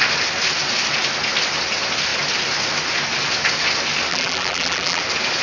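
Heavy downpour: a steady hiss of rain falling on clay-tile roofs, with a few louder splashes of single drops.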